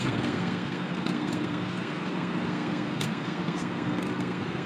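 Industrial sewing machine running, a steady hum that shifts back and forth in pitch as it stitches fabric, with a couple of light clicks about three seconds in.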